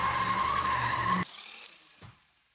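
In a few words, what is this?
RC car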